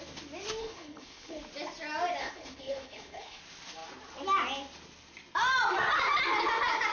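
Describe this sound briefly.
A group of young girls chattering and exclaiming over one another.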